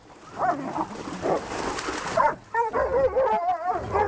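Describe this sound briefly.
Hog-hunting hounds barking and bawling in rapid, continuous succession.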